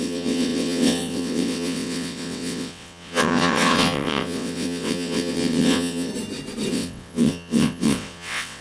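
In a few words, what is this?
scraping tool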